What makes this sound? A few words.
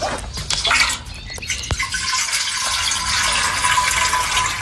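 pot filling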